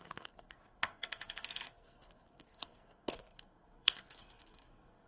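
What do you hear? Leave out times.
Clicks and clinks of a spice jar being opened and dried parsley shaken into a measuring spoon.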